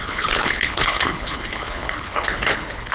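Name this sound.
handling noise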